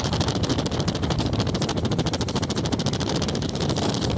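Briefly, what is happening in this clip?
Steady rumble and wind noise of a moving car.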